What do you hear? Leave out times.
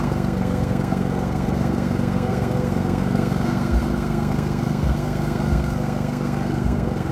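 Motorized sugarcane juice press running steadily, its motor humming as sugarcane stalks are fed through and crushed between its rollers.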